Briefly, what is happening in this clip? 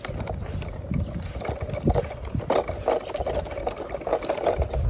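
Child's push tricycle rolling over rough chip-seal tarmac: a steady crunching rattle of its wheels on the stones, with many scattered clicks.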